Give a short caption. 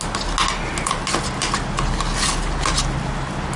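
Wooden popsicle stick stirring a mix of silicone sealant and flour in a small plastic cup, tapping and clicking irregularly against the cup.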